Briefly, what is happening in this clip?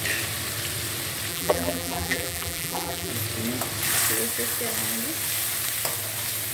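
Chopped onions sizzling in hot oil and rendered fat in an iron wok, a steady frying hiss.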